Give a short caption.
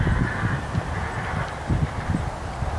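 A horse cantering on grass: dull, uneven thuds of its hooves on the turf.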